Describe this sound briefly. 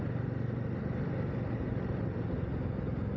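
KTM 890 Adventure R's parallel-twin engine running at a steady cruise, its drone mixed with steady wind and road noise.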